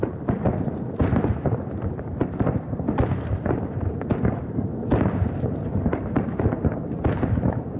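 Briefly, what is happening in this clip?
Aerial firework shells bursting.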